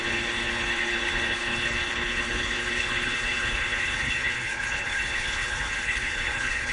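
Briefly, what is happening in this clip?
Fantic TI sports moped's 50cc two-stroke engine running steadily at cruising speed, picked up from on board.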